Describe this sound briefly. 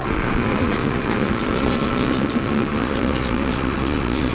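John Deere combine engine running as the machine pulls out of a shed.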